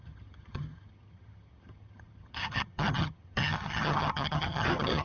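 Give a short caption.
A few footsteps in dry leaf litter.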